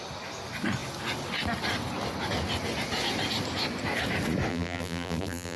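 Dogs at play close to the microphone: panting and short, irregular sharp sounds, starting about half a second in and continuing to the end.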